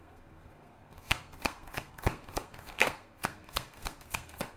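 A deck of tarot cards being shuffled by hand. After about a second of quiet comes a quick run of sharp card snaps and slaps, about four or five a second.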